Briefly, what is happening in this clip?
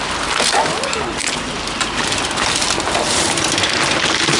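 Mountain bikes riding down a rocky dirt trail: tyres crunching over dirt, stones and dry leaves, with scattered sharp clicks and rattles from the bikes.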